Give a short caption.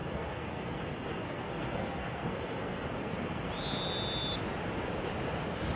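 Steady rush of river water around an inflatable raft, with wind buffeting the phone's microphone.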